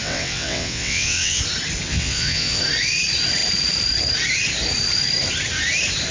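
Outdoor woodland ambience: a wild creature, most likely a bird, repeating a short rising chirp about every second and a half, with a thin steady high tone in between.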